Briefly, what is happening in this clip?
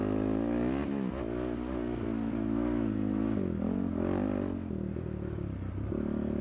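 Honda TRX450R quad's single-cylinder four-stroke engine being ridden hard, revving up and falling back again and again with the throttle and gear changes.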